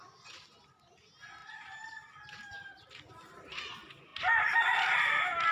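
Roosters crowing: a fainter crow about one and a half seconds in, then a loud, close crow from about four seconds in, its pitch falling toward the end.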